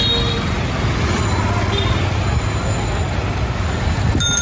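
Busy street traffic heard from an open cycle rickshaw: a steady low rumble of CNG auto-rickshaw engines and other vehicles. Near the end a bell starts ringing rapidly.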